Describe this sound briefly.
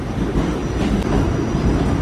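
R46 New York City subway car running between stations, heard from inside the car: a steady rumble of wheels on rail with scattered clicks over rail joints and a faint, steady high tone.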